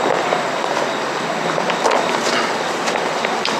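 Footsteps through woodland undergrowth, with irregular short crackles of twigs and leaves underfoot and one louder crunch about two seconds in.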